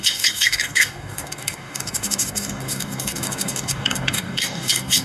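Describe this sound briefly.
Ratchet wrench clicking in quick runs with short pauses as the bolts of a scooter's final-drive gear-case cover are undone.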